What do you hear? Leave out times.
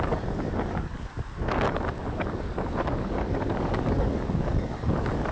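Wind buffeting the microphone of a camera on a moving bicycle: a loud, continuous rushing rumble with irregular gusty surges.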